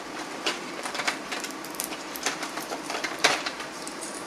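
Cooked blue crab shells being cracked and picked apart by hand, with scattered clicks and crunches and the rustle of an aluminium foil pan, over a steady background hum; the sharpest crack comes about three and a half seconds in.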